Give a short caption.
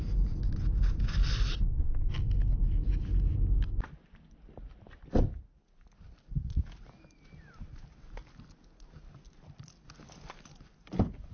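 Car driving, heard from inside the cabin: a steady low engine and road rumble.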